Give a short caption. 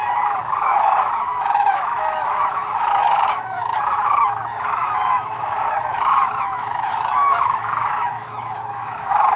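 A large flock of sandhill cranes calling, with many birds' calls overlapping into a continuous chorus.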